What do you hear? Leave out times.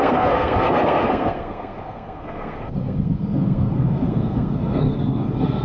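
Electric train coasting at about 45 mph with power shut off, heard from the driver's cab.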